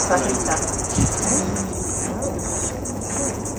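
A chorus of insects chirring in a high, finely pulsing drone, with a brief murmur of distant voices in the first second.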